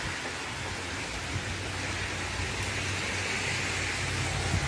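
Heavy rain falling steadily, pattering on pavement and parked cars.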